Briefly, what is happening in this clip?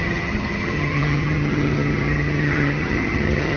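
Can-Am X3 Turbo R side-by-side's turbocharged three-cylinder engine running under load, heard from inside the cab.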